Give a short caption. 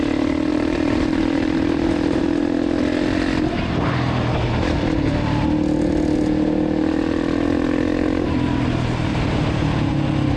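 Can-Am DS 450 quad's single-cylinder four-stroke engine running under way, heard close from the machine. The engine note rises and falls with the throttle.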